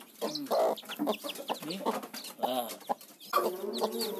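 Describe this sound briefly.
A broody kampung hen calling in long drawn-out notes as she is lifted off her nest with her newly hatched chicks.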